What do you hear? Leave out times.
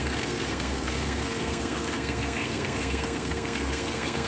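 Whole fish deep-frying in a pan of hot oil: a steady sizzle and bubbling, full of small crackles and pops.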